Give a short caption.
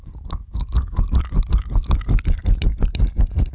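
Wet, close-up mouth sounds right on the microphone: a dense, irregular run of tongue clicks, lip smacks and licking against the Tascam DR-40X recorder's built-in mic capsules.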